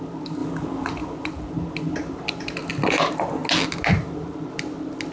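Plastic deli-meat package crinkling and clicking as it is handled, with scattered small ticks and a few louder crackles between about three and four seconds in.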